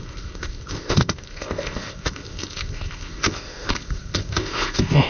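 Water splashing and dripping, with irregular knocks and rustles, as a gill net is hauled in by hand.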